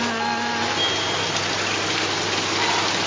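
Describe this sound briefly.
Steady rushing and splashing of running water from the aquarium tanks' filters and water inflows.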